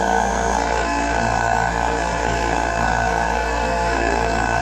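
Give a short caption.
Homemade pick-and-place machine running.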